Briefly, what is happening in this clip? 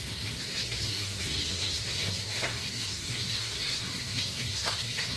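Steady background hiss with a low hum underneath and a few faint ticks; no meowing.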